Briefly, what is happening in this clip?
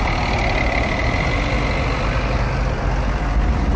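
Diesel trucks and a bus rolling off a ferry ramp onto steel decking: a steady low engine rumble with knocks as wheels cross the ramp plates.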